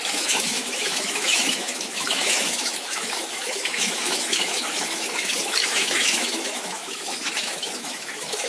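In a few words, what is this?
running water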